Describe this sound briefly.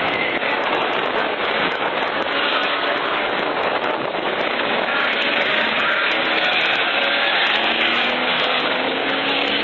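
Late model race car V8 engines running practice laps, their pitch rising and falling repeatedly as they accelerate and lift.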